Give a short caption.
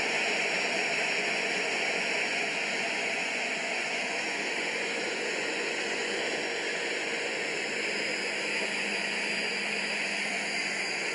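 Steady jet engine and airflow noise inside the cockpit of a Soko G2 Galeb jet trainer in flight, its Rolls-Royce Viper turbojet running.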